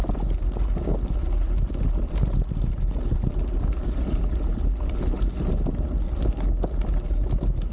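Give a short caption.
Wind buffeting the microphone of a handlebar-mounted camera on a moving mountain bike, a steady low rumble. Under it the tyres crunch over a stony dirt track, with many small ticks and rattles of gravel and bike parts scattered throughout.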